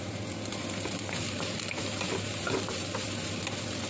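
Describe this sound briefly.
Chopped carrots, potatoes and string beans sizzling in hot oil in a nonstick wok.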